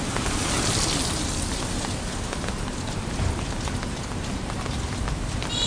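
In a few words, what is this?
rain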